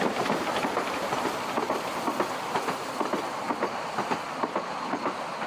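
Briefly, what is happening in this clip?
Vale of Rheidol narrow-gauge 2-6-2 steam tank locomotive passing with its train.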